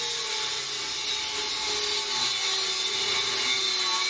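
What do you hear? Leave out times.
Custom 400cc two-stroke twin engine running on its stand.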